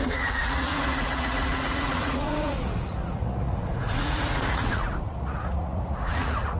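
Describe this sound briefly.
Electric drill boring a drain hole through the rubber sidewall of a car tyre: a short burst.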